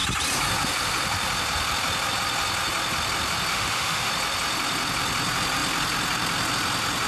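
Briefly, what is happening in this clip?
A diesel truck engine idling steadily.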